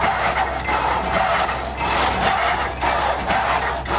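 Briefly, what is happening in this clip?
Truck-mounted borewell drilling rig running, its engine a steady low hum.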